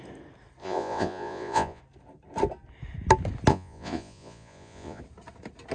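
Handling clatter as a portable butane camp stove in its hard plastic carrying case is taken from a cargo drawer, set down on the SUV's cargo floor and opened: a string of sharp plastic knocks and clicks with rustling between, the loudest two about three seconds in.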